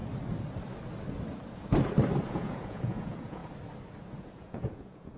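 Thunderstorm: steady rain with a sharp thunderclap about one and a half seconds in and a smaller one near the end, the whole sound fading down.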